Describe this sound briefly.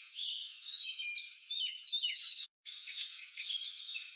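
A dense, busy chorus of high chirping and trilling birds and frogs, swelling and fading in bursts.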